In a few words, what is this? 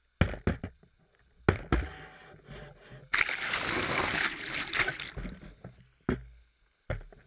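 water splash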